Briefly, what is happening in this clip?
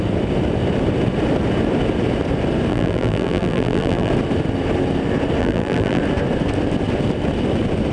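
Renegade-class race car's engine running hard under racing, heard from inside the car, its pitch rising and falling through the laps.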